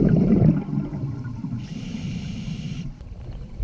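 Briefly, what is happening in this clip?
Scuba diver breathing through a regulator underwater.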